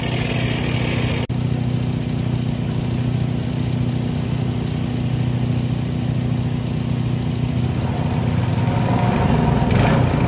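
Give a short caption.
The small gasoline engine of a Timbery M100 portable bandsaw mill running steadily while the band blade cuts through a log as the mill head is pushed along its track.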